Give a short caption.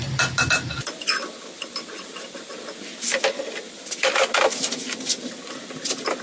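Scattered metallic clicks and clinks as valve parts and a C-clamp valve spring compressor are handled and set on a diesel cylinder head.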